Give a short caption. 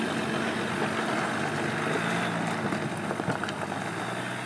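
Jeep Gladiator's 3.0-litre V6 turbodiesel engine pulling at crawling speed up a rocky trail, its pitch rising and falling with the throttle under a steady rushing noise.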